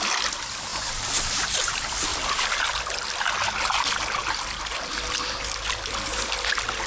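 Small stream flowing and rippling in a steady rush, with scattered faint rustles and ticks as a magnet-fishing rope is handled and drawn in over the grass.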